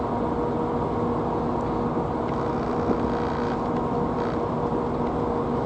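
Steady low hum with an even rumble beneath it, holding one unchanging tone throughout.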